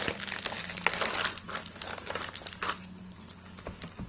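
Plastic metallic bubble mailer crinkling as it is handled. The crinkling is busy for about the first three seconds, then dies down to a few faint rustles.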